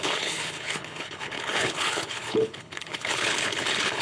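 Clear plastic bag crinkling and rustling as it is handled and pulled off a model freight car, in a dense run of small crackles, with a brief squeak about two and a half seconds in.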